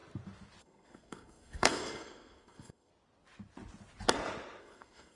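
Cricket bat striking a tennis ball twice, about two and a half seconds apart. Each sharp hit comes about half a second after a softer knock of the ball bouncing on the artificial pitch, and each echoes briefly in the hall.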